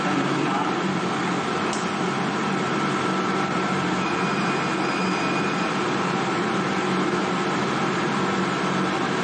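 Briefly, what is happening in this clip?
MTAB CNC milling machine just powered on, giving a steady machine hum with a thin, high, constant whine while its controller boots.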